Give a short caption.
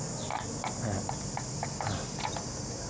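Scattered small clicks and taps of metal tools and component leads on an amplifier circuit board while output transistors are being desoldered.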